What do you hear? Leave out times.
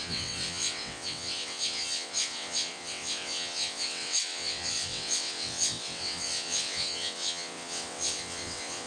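Hispaniolan woodpeckers calling.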